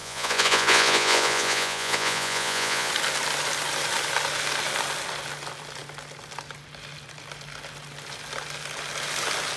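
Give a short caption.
Expanded clay pebbles (hydroton) poured from a plastic tub into a plastic grow bin: a dense rattling rush of pebbles on plastic.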